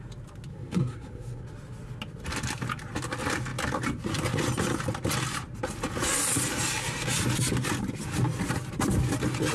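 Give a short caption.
Unpacking a cardboard box by hand: scattered knocks and clicks as the cardboard flaps and packing are handled.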